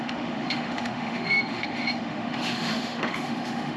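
Metal parts being handled on a workbench: a few light clinks and faint rattles in the first couple of seconds, then soft handling noise, over a steady low hum.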